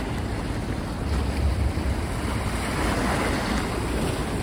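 Small sea waves washing against the rocks of a seawall, with wind buffeting the microphone. A wave surges up a little after three seconds in.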